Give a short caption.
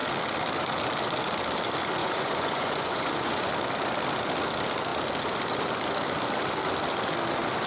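Fishing boats' engines running steadily as the boats come in, under a constant hiss of surf and wind.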